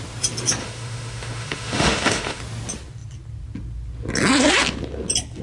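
A handbag being handled: its zipper pulled in a few strokes, the longest and loudest near the end, with small clicks from its fittings in between.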